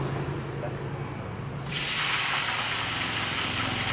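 A motor vehicle engine running with a steady low hum; about two seconds in, a loud steady hiss starts suddenly over it.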